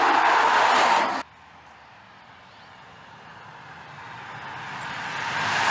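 Škoda Octavia RS Combi with its 245 hp turbocharged petrol four-cylinder driving past, engine and tyre noise growing louder as it nears. The sound cuts off abruptly about a second in. A second approach then rises steadily from faint to loud.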